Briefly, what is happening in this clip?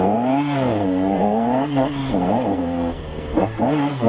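Dirt bike engine revving up and down over and over.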